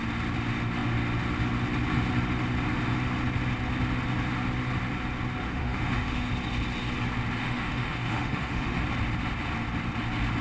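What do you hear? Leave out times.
Single-cylinder motorcycle engine running at a steady cruising speed, with wind rush over the microphone.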